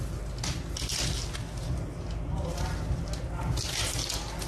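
Mesh bug-screen fabric being handled, a few faint brief rustles.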